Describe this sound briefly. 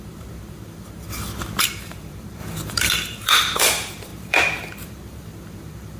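Heart-shaped plastic makeup compact handled and snapped open.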